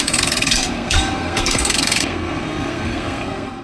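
Two bursts of fast rattling impacts, the first about a second long and the second shorter, followed by a ringing tail that fades out near the end.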